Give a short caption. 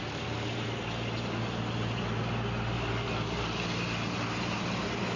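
Heavy road traffic.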